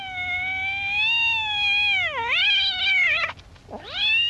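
Cat meowing: one long, wavering meow that dips in pitch, then a shorter second meow near the end.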